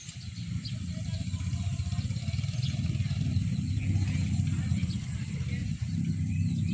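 Low rumble of a motor vehicle's engine running, slowly growing louder.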